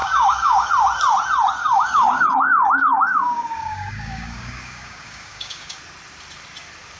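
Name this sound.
siren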